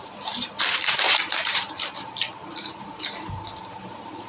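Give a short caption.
Close-miked eating sounds: chewing on a fried chicken burger while its halves are pulled apart by hand.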